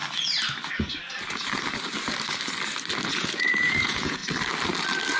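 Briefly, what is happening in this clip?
Wrapping paper crinkling and rustling as a dog noses and tugs at a wrapped present.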